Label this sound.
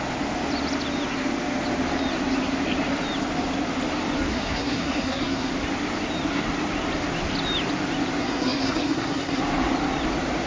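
diesel locomotive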